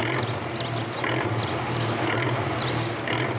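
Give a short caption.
Small motor fishing boat's engine running slowly.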